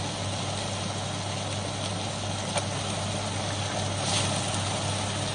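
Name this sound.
frying food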